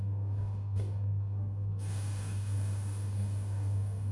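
Pasta being drained at the kitchen sink: after a couple of light knocks, water starts pouring through a metal colander about two seconds in and hisses steadily on. A steady low hum runs underneath.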